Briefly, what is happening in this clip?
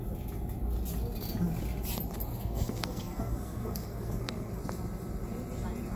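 Shop background sound.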